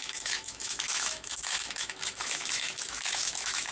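Plastic wrappers of small energy biscuit packets crinkling irregularly as they are bitten and torn open and handled.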